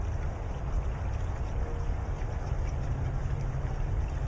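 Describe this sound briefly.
Calm salt-marsh ambience: a steady low rushing of water and air.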